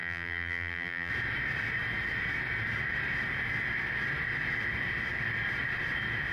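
Model diesel locomotives running steadily along a model railroad: an even hum with a constant higher whine and no changes.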